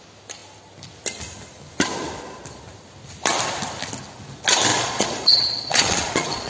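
Badminton rally: rackets striking the shuttlecock with sharp cracks, about one hit every second or so after a quiet start, each ringing briefly in a large hall.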